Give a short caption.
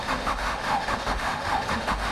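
Honda H22A engine cranking on its starter motor in a rapid, even chug without catching. The engine still will not fire; the owner suspects a wrong wiring connection and a low battery.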